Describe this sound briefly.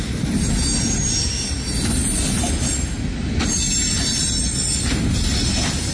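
Tank cars of a CSX freight train rolling past.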